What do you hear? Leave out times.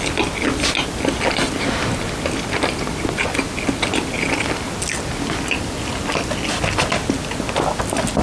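Close-miked eating: bites into breaded fried chicken fingers, crunching and chewing, in scattered bursts of crackly clicks.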